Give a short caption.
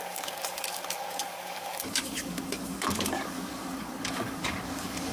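Tape being pulled off a roll and wound around a bundle of wires, giving a run of small crackles and clicks, over a faint steady hum.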